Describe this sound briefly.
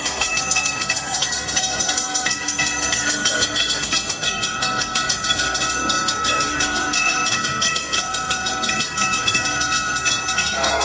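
Railroad grade-crossing bell ringing steadily while an approaching train sounds its multi-chime horn.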